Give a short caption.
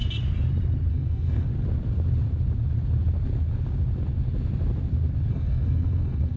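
A vehicle driving through city traffic with a steady low road rumble. Vehicle horns sound over it.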